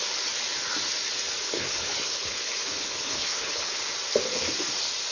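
Chicken pieces sizzling in hot oil in a frying pan as they are stir-fried (bhuna) with a slotted spatula, a steady hiss throughout. There is one short clack about four seconds in.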